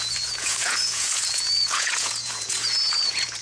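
Footsteps swishing through grass and weeds at a pond's edge, with a few louder rustles about a half and one and a half seconds in. Birds chirp over a steady high buzz of cicadas.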